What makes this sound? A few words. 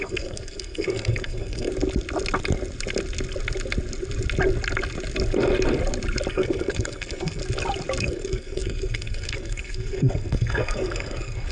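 water splashing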